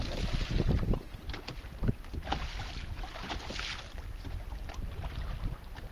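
Hooked bass thrashing and splashing at the water's surface beside a boat, in two bursts, over a steady low rumble of wind buffeting the microphone.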